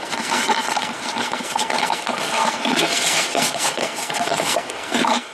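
A nylon drawstring stuff sack rustling as an APG integrated canister stove pot is pulled out of it and handled, with light knocks among the rustling. The loudest rustle comes about five seconds in, then it stops.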